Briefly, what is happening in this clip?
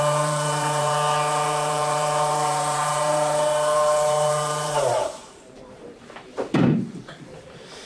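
Handheld electric massager running with a steady motor hum.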